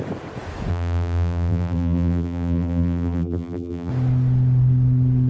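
Wind buffeting the microphone and the rush of sea water on a ferry's open deck. About one and a half seconds in, a long, steady, low blast of the ship's horn begins and holds, louder than the wind.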